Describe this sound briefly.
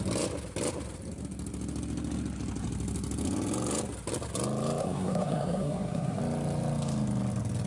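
ATV engine running under throttle.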